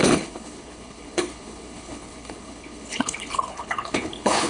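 Coffee poured from a glass drip-coffee-maker carafe into a ceramic mug. There are a few clinks and knocks as the carafe is handled, then scattered dribbles about three seconds in, and a steady pouring stream from about four and a half seconds in.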